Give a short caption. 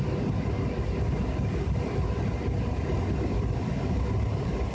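Jet airliner cabin noise on descent: the steady low rumble of the turbofan engines and rushing air, heard from a window seat over the wing, with a faint steady hum running through it.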